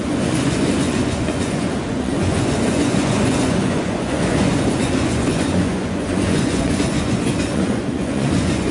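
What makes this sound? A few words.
freight train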